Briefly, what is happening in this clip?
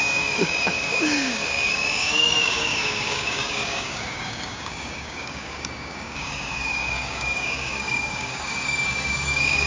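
Mini tricopter's three 18 g brushless motors spinning 7x6 slowfly props, a steady high-pitched whine whose pitch wavers slightly as it manoeuvres. It grows louder and fades several times as the craft flies toward and away from the listener.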